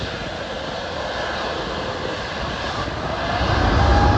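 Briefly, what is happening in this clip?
Jet engines of an Air Caraïbes Airbus A350 at takeoff power on the takeoff roll.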